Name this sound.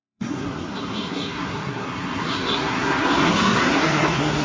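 scooter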